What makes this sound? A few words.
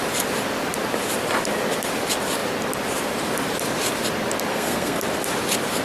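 knitting needles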